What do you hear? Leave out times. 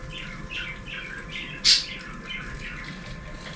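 Water poured from a kettle in a thin stream into a glass jar packed with tomatoes, a quiet trickle and gurgle: the jars are being filled for marinating.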